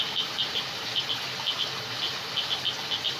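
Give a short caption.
Frogs calling in a night chorus.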